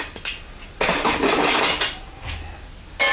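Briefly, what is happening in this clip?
A metal spoon clinking and scraping against a saucepan and a metal roasting tray of oven chips.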